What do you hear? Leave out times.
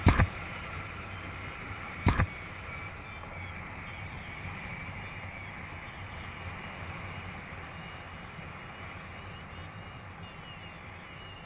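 Steady wind rushing over the microphone of a paraglider in flight.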